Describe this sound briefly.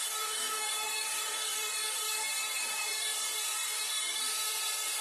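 DIY CNC router engraving lettering into a wooden board: the router spindle runs with a loud, steady high-pitched whine over the constant hiss of the bit cutting the wood.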